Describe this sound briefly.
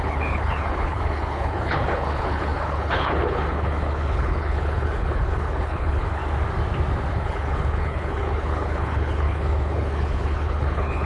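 Heavy earthmoving machinery heard at a distance: excavators and dump trucks running with a steady low rumble.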